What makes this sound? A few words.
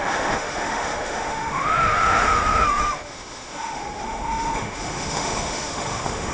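skiing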